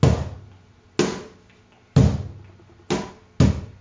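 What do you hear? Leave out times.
Cajón played by hand in a slow tientos compás.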